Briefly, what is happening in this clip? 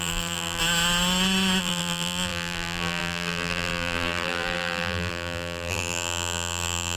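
Racing kart engine at full race pace, heard close from on board: the engine note climbs on the straights and drops sharply each time the driver lifts off for a corner, several times over, with a steady high whine above it.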